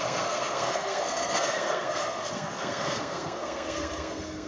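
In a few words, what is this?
jet engine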